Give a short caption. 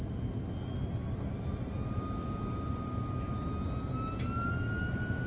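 Cabin noise of an Airbus A330-203 on descent, heard inside beside its wing-mounted GE CF6-80E1 turbofan: a steady low roar.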